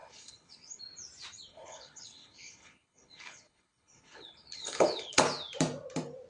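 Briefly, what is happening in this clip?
Birds chirping in short high gliding notes.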